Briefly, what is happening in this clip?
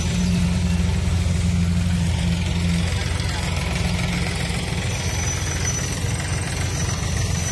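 An engine running steadily: a low, continuous hum.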